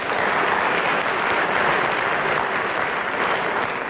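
Television studio audience applauding, the clapping dying away near the end.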